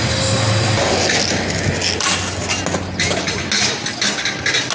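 Aggressive inline skates grinding a low metal rail, then wheels rolling on concrete, with several sharp clacks.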